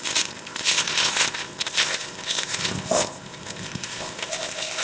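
Aluminium foil crinkling and rustling in irregular bursts as hands unfold a foil packet.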